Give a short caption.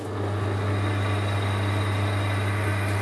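Drill press running, a small drill bit boring into a brass gear wheel.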